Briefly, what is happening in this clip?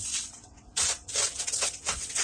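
Plastic bags crinkling and rustling in the hands as coating mix is poured from its packet into a zip-top bag.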